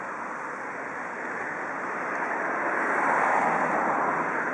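Steady hiss of escaping steam from the DR Class 18 201 steam locomotive, swelling louder about three seconds in.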